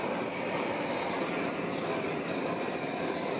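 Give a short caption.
Steady, loud din of meat slices searing on a stone griddle under a cooking torch's flame, with crowd chatter mixed in.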